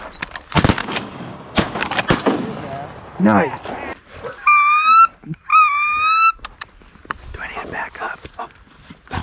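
Shotgun shots: a loud sharp report about half a second in and a quicker cluster of reports around two seconds. About four and a half and five and a half seconds in come two drawn-out, high-pitched calls, each rising slightly.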